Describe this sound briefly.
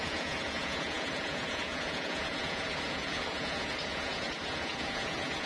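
Vertical band sawmill running steadily, a continuous machine noise of motor and blade that holds an even level throughout.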